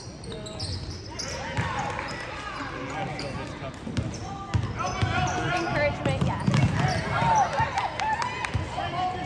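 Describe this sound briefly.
A basketball bouncing on a hardwood gym floor during play, over spectators talking and shouting in a large hall.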